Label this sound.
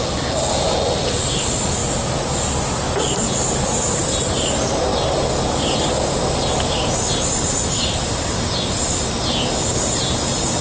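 insects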